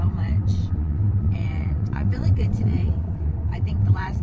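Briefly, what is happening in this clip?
Steady low rumble of road and engine noise inside a moving car's cabin, under people talking.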